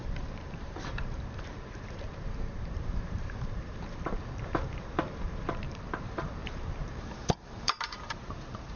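Gloved hands working a wet marinade into whole raw chickens in a metal tray, with scattered soft taps and clicks. About seven seconds in come two sharp clicks, then beer is poured from a glass bottle into a glass.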